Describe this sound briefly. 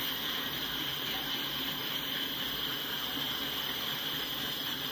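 Freight train cars rolling past on steel rails: a steady wheel-and-rail rumble and rush, with a continuous high squeal from the wheels.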